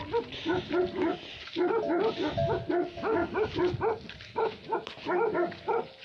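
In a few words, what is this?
dog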